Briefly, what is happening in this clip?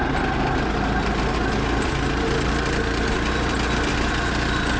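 Off-road go-kart's small engine running steadily as the kart is driven along a dirt trail.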